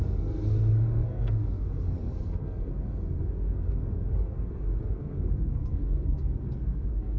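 Steady low rumble of a car's engine and road noise inside the cabin, with a few faint clicks.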